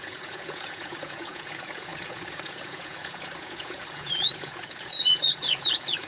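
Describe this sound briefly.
Steady trickling water.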